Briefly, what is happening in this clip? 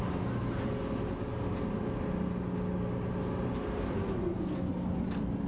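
SeaBus passenger ferry's engines running steadily, a loud drone with several steady hum tones.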